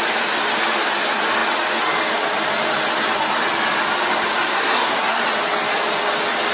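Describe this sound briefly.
Plantain chip processing line machinery running: a steady, even whirring noise with a faint hum, unchanging throughout.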